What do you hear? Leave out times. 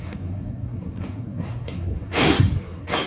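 Four short, sharp exhalations of breath close to the microphone.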